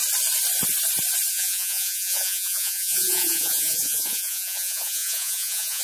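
Chopped onions sizzling in hot oil with dried red chillies in an aluminium pressure cooker, a steady loud hiss. Two light knocks come about half a second in.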